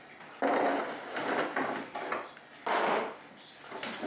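Chisel prying a fiberglass model rudder out of its mold: two sharp cracks a little over two seconds apart, each trailing off briefly, with lighter clicks and scraping between them.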